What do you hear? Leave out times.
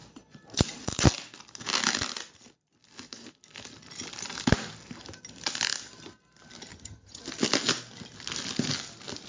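Layers of brown packing tape and a cardboard carton being torn and peeled open by hand: irregular crinkling and ripping that comes in bursts with short pauses.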